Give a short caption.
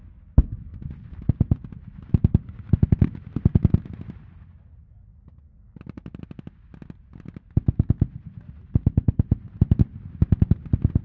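Turret-mounted machine guns on Sherman tanks firing blanks in repeated short bursts of rapid shots.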